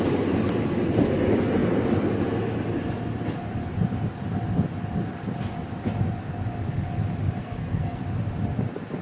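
Ohmi Railway electric train set 901F running away along the track, its wheel and running rumble fading, with a faint steady high whine in the middle.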